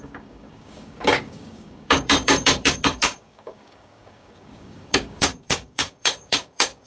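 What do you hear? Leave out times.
Hammer blows ringing on steel at a bench vise as the old blacksmith's hammer head is worked free of its split handle.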